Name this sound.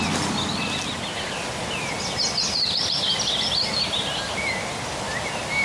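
songbird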